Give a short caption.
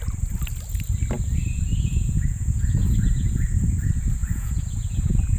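Small boat under way on a river: a steady low rumble of wind and rushing water, over a steady high insect drone.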